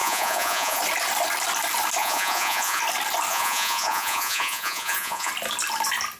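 Water pouring and splashing back into a plastic basin as a perforated plastic basket of soaked mung bean sprouts is lifted out to drain after their soak. The stream eases slightly near the end and stops abruptly.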